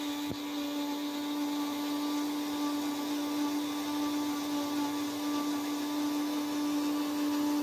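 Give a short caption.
Small 400-watt bullet-style mixer grinder running at one steady speed, its motor giving a constant pitched hum while the blade grinds a dry ingredient into fine powder in the small jar.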